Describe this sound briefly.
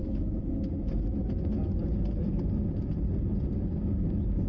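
Cabin noise inside an Airbus A320-family airliner taxiing: a steady, loud low rumble of the jet engines at low thrust and the wheels rolling over the taxiway, with a faint hum held at one pitch.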